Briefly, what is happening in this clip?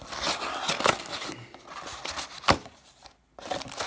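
Packaging of 2018 Panini Playoff football card packs crinkling and tearing as it is opened by hand.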